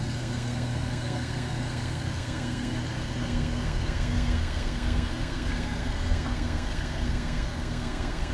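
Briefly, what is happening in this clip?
Large sawmill machinery running with a steady low hum, heard from inside the operator's cab.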